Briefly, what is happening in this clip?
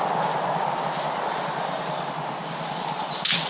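Insects chirping in a steady, high, pulsing trill throughout.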